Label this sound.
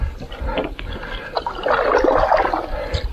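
canoe paddle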